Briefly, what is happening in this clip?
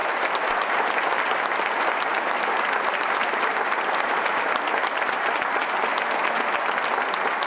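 A large audience applauding.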